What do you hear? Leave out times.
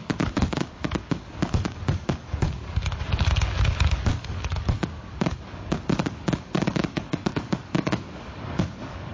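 Fireworks finale.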